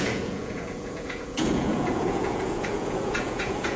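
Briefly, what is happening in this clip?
Excavator-mounted rock drill rig working, with irregular metallic clanks and knocks over the steady hum of its engine and hydraulics.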